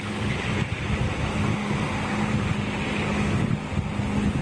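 Steady road-traffic noise from a nearby road, with a low steady hum under it and wind on the microphone.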